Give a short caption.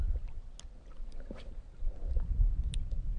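Wind buffeting the microphone, a steady low rumble, with a few sharp clicks scattered through it.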